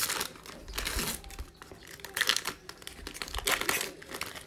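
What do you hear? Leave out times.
Foil wrapper of an NBA Hoops trading card pack being torn open and crinkled by hand, in irregular bursts of rustling.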